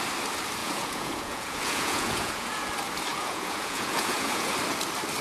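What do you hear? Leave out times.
Small waves washing steadily onto a sandy shore, with a dog splashing as it wades and paws at the water in the shallows.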